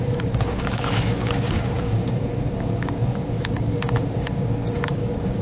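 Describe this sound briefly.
A spinning fire tornado rig running: a steady low rumble with a faint steady hum, broken by many irregular sharp clicks and crackles.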